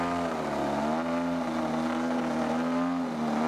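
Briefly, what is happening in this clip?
Desert Aircraft DA-60 single-cylinder two-stroke petrol engine of a radio-controlled Yak 55M aerobatic plane, running with the throttle rising and falling as the plane hangs on its propeller.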